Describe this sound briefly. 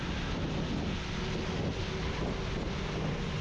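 Steady rush of road and tyre noise from a car driving in the rain, with a low engine rumble underneath.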